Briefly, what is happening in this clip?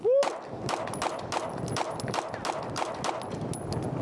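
Atlas Gunworks Erebus compensated 2011 9mm pistol firing a string of about ten shots of 124-grain ammunition.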